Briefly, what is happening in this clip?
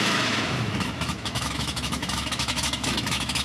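Drag-race car making a pass at full throttle. First comes a loud, ragged engine sound.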